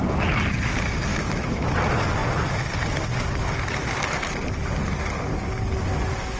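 Wind buffeting the microphone of a camera moving downhill, a steady low rumble, with the hiss and scrape of sliding over packed spring snow.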